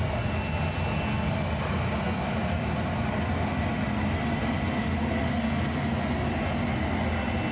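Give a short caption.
A steady low rumble with a faint hiss above it, heard as a model airliner makes its takeoff run at a model airport, in keeping with the jet-engine roar played for the exhibit's takeoffs.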